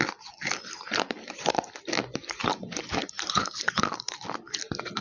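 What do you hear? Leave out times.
Close-miked biting and chewing of a crumbly white food: a dense run of crunches and crackles.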